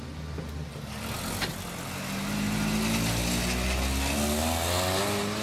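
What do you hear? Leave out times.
A Volvo 142's four-cylinder engine running steadily as the car drives off.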